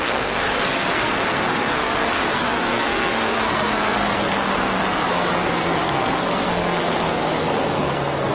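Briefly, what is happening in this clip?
Racing motorcycle at track speed, recorded by an onboard camera, with heavy wind roar on the microphone drowning most of the engine.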